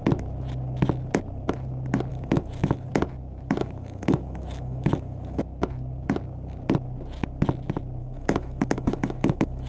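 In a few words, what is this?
tapping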